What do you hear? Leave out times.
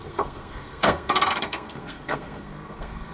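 A hand ratchet clicking in quick, irregular runs as the tow hook bolts behind a Mazda Miata's front bumper are turned.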